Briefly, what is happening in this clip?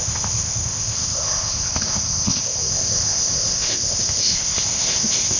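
Steady high-pitched buzzing of an insect chorus, with a few faint clicks over it.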